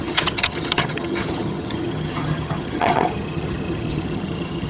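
Handling noise from a camera being adjusted to zoom in: several light clicks and taps in the first second, a louder knock about three seconds in, and a short high click a second after that.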